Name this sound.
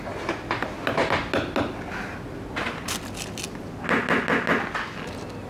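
hand tool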